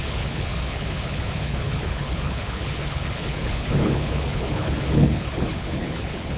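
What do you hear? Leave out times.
Heavy rain pouring steadily, with the deep rumble of thunder underneath.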